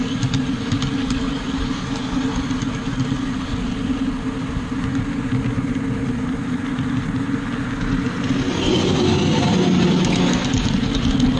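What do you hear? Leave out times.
Backyard railway train running along its track: a steady motor hum with wheel-on-rail noise.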